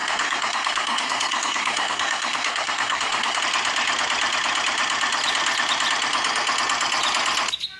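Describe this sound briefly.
Small motor of a miniature model engine running steadily with a fast, even buzz, driving a miniature water pump through a rubber-band belt.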